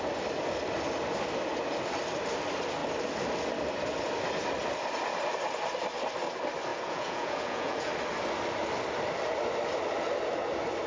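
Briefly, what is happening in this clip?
Freight train of tank wagons rolling past close by: a steady rumble of wheels on the rails.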